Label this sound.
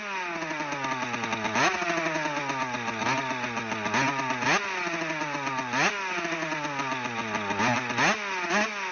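motorcycle engine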